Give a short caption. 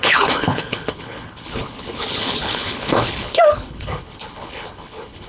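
Dry straw rustling and crackling as a weimaraner-terrier cross noses and digs through straw bales hunting rats.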